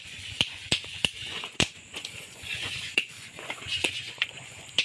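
Small hand hammers striking chunks of gold-bearing ore rock laid on a flat stone anvil, breaking them up. There are about nine sharp, uneven clacks.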